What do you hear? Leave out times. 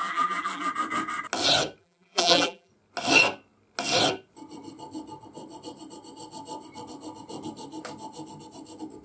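Hand file rasping across a small knurled brass part clamped in a vise. It starts with quick steady strokes.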